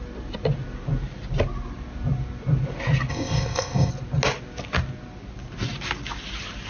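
Cardstock paper rustling and tapping as a handmade paper box is handled, with light clicks throughout and one sharp click about four seconds in, around when the box's lid is lifted off.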